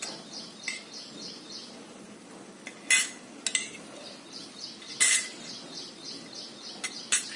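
A metal utensil clinks against a cooking pan several times, loudest about three and five seconds in, over sugar syrup bubbling in a nonstick kadhai.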